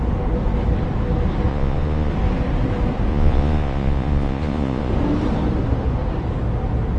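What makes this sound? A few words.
traffic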